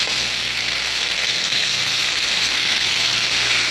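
Pork sausages sizzling in a skillet on high heat as the last of the steaming water boils off and the fat starts to render: a steady hiss, with a single light click just after the start.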